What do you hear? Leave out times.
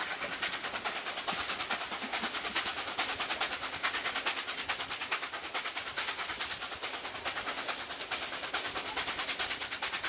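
Steam locomotive 3801, a NSW C38 class Pacific, working its train unassisted over the spiral, heard from a carriage window: a rapid, steady stream of exhaust beats over the rumble of the train.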